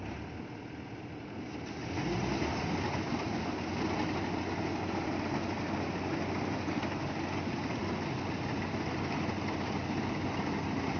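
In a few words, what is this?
combine harvester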